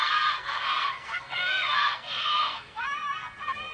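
High-pitched girls' voices shouting and yelling, several at once, in two loud spells: one right at the start and one about one and a half seconds in, with shorter calls near the end.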